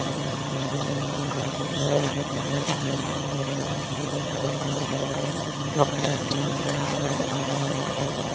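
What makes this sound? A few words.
ambient noise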